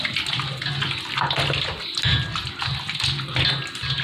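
Bare hands mixing raw chicken pieces into a wet yogurt marinade in a steel bowl: irregular wet squishing and slapping of meat and marinade.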